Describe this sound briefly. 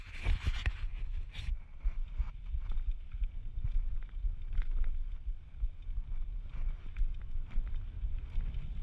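Mountain bike riding down a dirt and gravel trail, heard through a handlebar-mounted camera: a steady rumble of tyres over the ground, bike rattle and wind on the microphone.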